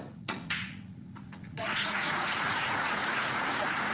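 A few faint sharp clicks, then a snooker arena audience breaks into applause a little under two seconds in and keeps clapping.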